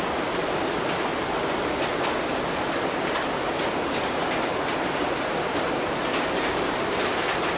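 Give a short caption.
Steady rain falling on forest foliage, a constant even hiss with faint scattered drip ticks.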